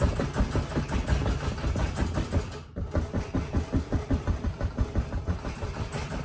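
A dry paintbrush tapping rapidly against a stretched canvas on an easel, about five or six taps a second, with a brief pause about two and a half seconds in. It is stippling in mist at the base of painted mountains.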